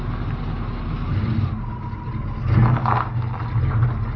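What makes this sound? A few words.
truck engine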